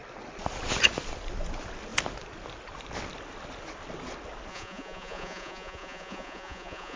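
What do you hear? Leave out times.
Steady rush of flowing river water, with wind on the microphone.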